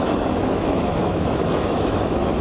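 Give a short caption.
CSX freight train's cars rolling past at close range, steel wheels running on the rails in a steady rumble.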